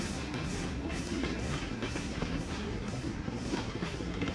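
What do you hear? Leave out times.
Steam locomotive working a freight train.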